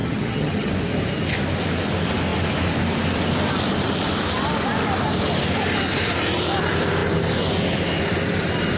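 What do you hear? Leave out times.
Street ambience of road traffic and indistinct background voices, in several short stretches separated by brief silent cuts.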